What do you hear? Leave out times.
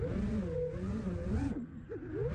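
Five-inch FPV quadcopter (iFlight Nazgul Evoque F5) in freestyle flight, recorded from the camera on board: its brushless motors and propellers whine continuously, the pitch rising and falling as the throttle changes, with a few short dips in level.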